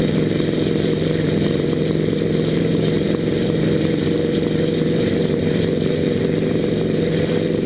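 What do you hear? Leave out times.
Sikorsky S-58C helicopter's engine and rotor running steadily in flight, close up from a camera mounted on the aircraft, as it carries an HVAC unit slung on a long line.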